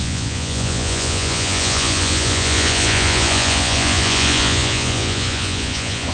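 Steady hiss of running or falling water, swelling a little in the middle.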